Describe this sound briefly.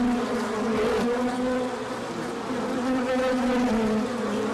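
Many honey bees buzzing in flight around the hives: a continuous hum whose pitch wavers up and down as bees pass close.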